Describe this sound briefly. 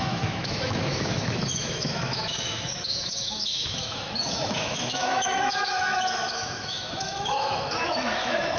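Indoor basketball game: the ball bouncing on the wooden court amid players' voices calling out, echoing in a large sports hall.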